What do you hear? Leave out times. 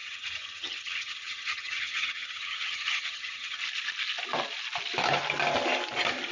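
Hot cooking oil sizzling in a pot, with stirring.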